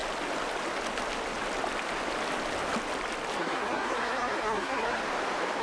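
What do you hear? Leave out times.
A fast, shallow river rushing over a rocky, cobbled bed in a steady wash of water noise.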